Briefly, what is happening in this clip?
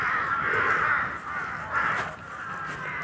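A flock of birds calling over one another in a continuous chorus that swells and fades in waves.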